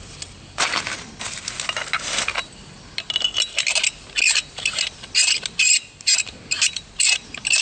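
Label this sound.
hand tools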